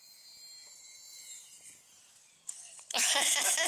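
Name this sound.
RC plane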